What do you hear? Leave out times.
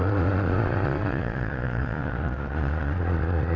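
Honda CG 150 Fan's single-cylinder four-stroke engine pulling through the gears, its pitch rising in repeated climbs.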